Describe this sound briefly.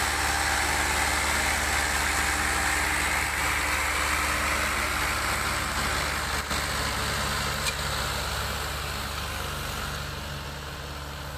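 Two Mahindra 575 DI tractors' diesel engines running under heavy load, one tractor towing the other as they haul a loaded paddy trailer through deep mud.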